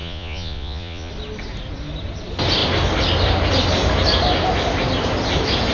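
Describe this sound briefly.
Outdoor ambience of birds chirping.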